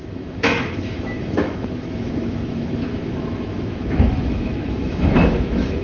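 Interior of a Seoul Subway Line 4 train car at a platform as it begins to pull away. Two sharp clunks come about a half and one and a half seconds in, and heavier thumps follow near the end, over a steady rumble and hum from the train's equipment.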